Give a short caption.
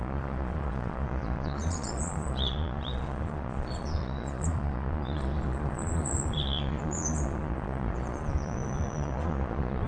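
Wild birds calling outdoors.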